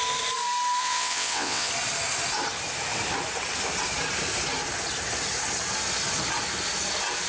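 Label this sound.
steam locomotive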